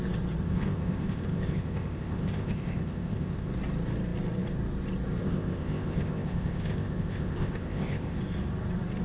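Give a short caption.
Side-by-side UTV's engine running steadily as it crawls over a rocky trail, heard from on board as a constant low drone.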